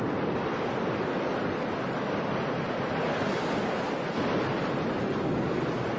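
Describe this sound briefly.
Strong wind blowing in a steady rush.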